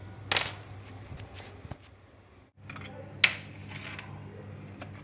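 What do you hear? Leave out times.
Screws being undone with a screwdriver and taken out of a metal ECM case: scattered sharp metallic clicks and short scrapes.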